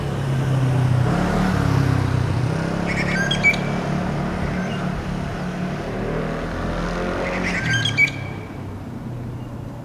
Juguang Rd., Xindian Dist. - Bird calls
Outside prison, Bird calls, Aircraft flying through, Traffic Sound
Zoom H4n + Rode NT4
New Taipei City, Taiwan